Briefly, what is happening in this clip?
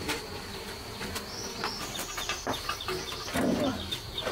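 Water poured from a plastic bucket into a large metal pot.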